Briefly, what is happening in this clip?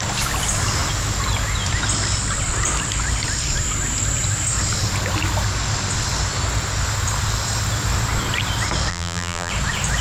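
Outdoor creek ambience.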